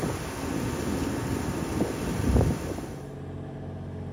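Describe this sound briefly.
A small passenger boat's engine runs under rough wind and water noise.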